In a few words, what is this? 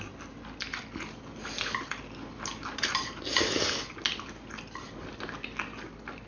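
noodle slurping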